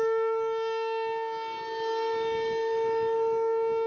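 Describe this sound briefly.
ASC T-135 AC/DC rotating outdoor warning siren sounding a steady alert tone, about 450 Hz, on its three-minute test.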